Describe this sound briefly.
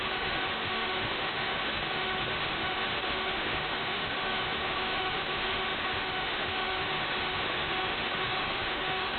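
Steady electrical hum of several evenly spaced tones over a hiss.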